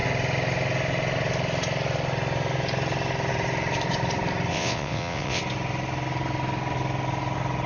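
Steady engine-like mechanical drone at an even level, with a few faint sharp clicks scattered through it.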